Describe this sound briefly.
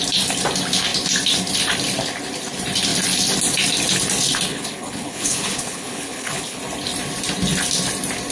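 Shower spray running steadily, with frequent short wet clicks and smacks on top.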